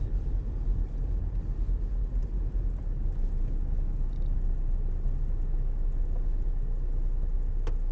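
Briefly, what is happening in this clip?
Steady low road rumble of a car driving in city traffic, heard from inside the cabin.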